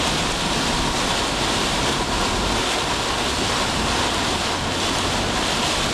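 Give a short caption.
Near-hurricane-force straight-line wind and driving rain buffeting a vehicle on the road: a loud, unbroken rush of noise.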